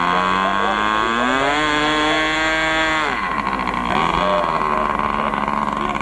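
Engine of a large radio-controlled Bücker Jungmeister scale biplane being run up while the plane is held by its tail: the revs climb over about two seconds, hold high, then drop suddenly back to a steady idle about three seconds in.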